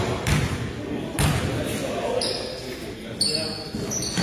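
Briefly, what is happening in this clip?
Basketball being dribbled on an indoor court, many short bounces and thuds, mixed with voices of players and spectators, all echoing in the gym.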